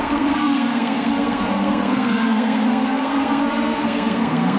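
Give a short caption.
Small two-stroke gas engine of a 1/5-scale RC dirt oval race car running at high revs.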